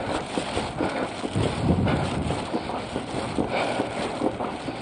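Street noise: a car engine running on the road, with a steady rustle and small irregular knocks.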